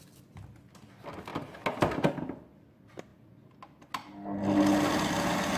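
Clicks and knocks as a wire whisk is fitted and the stand mixer's head is lowered into the bowl. About four seconds in, the mixer's motor starts with a low hum and runs steadily, louder towards the end, the whisk beginning to cream butter with sugar.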